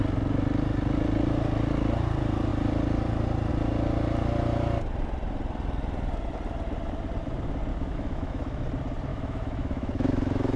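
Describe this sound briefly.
Adventure motorcycle engine running under way on a dirt track, heard from the rider's own bike.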